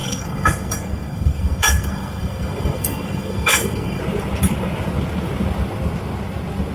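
Meltwell gas melting furnace burning, with a steady low rumble from the flame, and a few sharp metallic clinks about 0.5, 1.5 and 3.5 seconds in.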